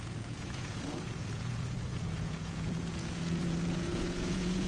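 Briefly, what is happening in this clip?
A convoy of supercars and hypercars driving on a soaking wet track.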